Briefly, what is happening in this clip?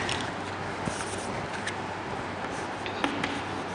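Chalk writing on a chalkboard: faint scratching with a few small, scattered ticks, over a low steady hum.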